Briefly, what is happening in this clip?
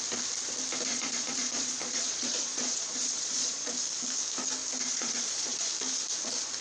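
Crumbled egg frying and sizzling in a steel pan, with a wooden spatula scraping and tapping against the pan over and over as it is stirred.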